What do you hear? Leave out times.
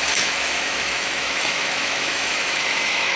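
Plastic clicks and knocks from a Kodak Carousel slide tray being handled and seated on a slide projector, scattered sharp clicks over a steady hiss.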